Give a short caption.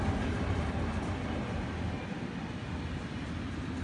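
Freight train of car-carrier wagons loaded with vans rolling past.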